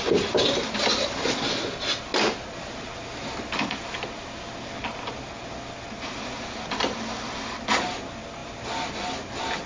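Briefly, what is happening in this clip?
Canon MAXIFY MB2020 inkjet printer printing its automatic printhead alignment page: the paper feed and printhead carriage run mechanically, with sharp clacks at irregular moments.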